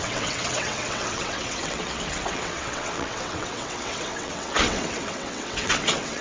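Steady trickle and bubbling of water from a running home aquarium's filter, with a faint low hum under it. Two soft knocks come about four and a half and five and a half seconds in.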